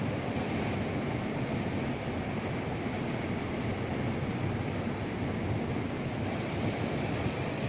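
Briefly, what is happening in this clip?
Small waterfall cascading over rocks into a mountain stream: a steady, even rush of falling water.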